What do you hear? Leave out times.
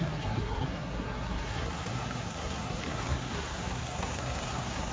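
Busy city street ambience: a steady low rumble of traffic and vehicle engines.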